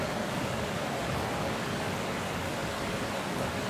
Portería del Rio, Medellín, Aranjuez, Medellín, Antioquia, Colombia - De Fiesta En La Lluvia
Una tarde en el bloque de artes de la universidad de Antioquia mientras llueve y todos los estudiantes conversan pasando el tiempo